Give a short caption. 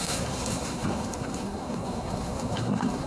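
Nigerian Dwarf goats, a doe with her newborn kids.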